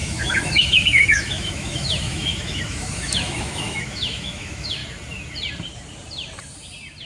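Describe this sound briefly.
Birdsong.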